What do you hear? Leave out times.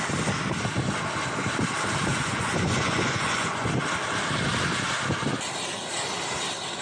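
Oxy-fuel cutting torch hissing steadily as its flame plays over rusty steel.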